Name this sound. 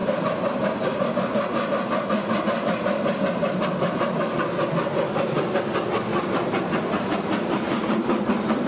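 steam locomotive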